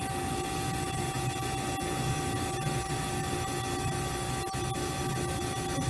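DoAll TF-2021NC hydraulic tilt-frame vertical band saw running steadily: a constant machine hum with a steady high whine and a few faint clicks.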